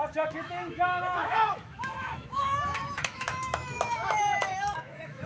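High-pitched voices, children and spectators, shouting and calling out. Two and a half seconds in, one voice holds a long drawn-out call for about two seconds, while a few sharp clicks sound over it.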